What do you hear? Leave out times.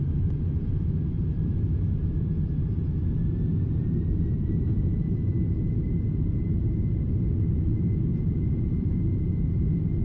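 Jet airliner's turbofan engines at takeoff thrust during the takeoff roll, heard from inside the cabin.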